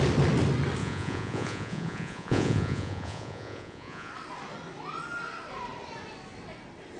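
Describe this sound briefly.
Audience in a school hall clapping and calling out.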